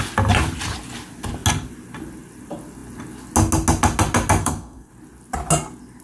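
Wire-mesh strainer scraping and tapping against a frying pan as dried rice is stirred in hot oil. Scattered clicks at first, then a quick run of about eight taps halfway through and a couple more a second later.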